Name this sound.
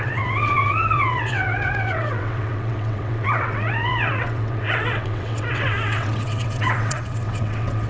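puppy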